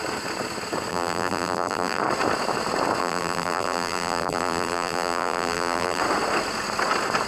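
BMW HP2 Enduro motorcycle ridden over a loose gravel track: a muffled, continuous running noise broken by frequent sharp knocks and rattles as the bike goes over stones, the sharpest about halfway and again near the end.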